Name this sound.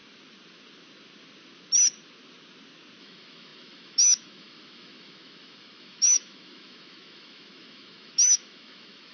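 bird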